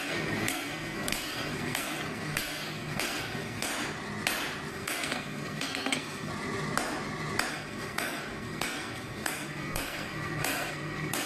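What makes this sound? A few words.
hammer on anvil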